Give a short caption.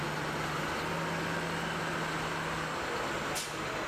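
Caterpillar 972M wheel loader's diesel engine working under load, its note stepping up and down in pitch as the loader digs and lifts, over a steady mechanical din.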